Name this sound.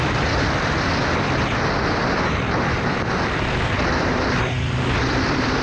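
dirt bike engine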